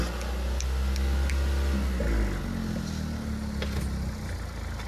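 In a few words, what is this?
car engine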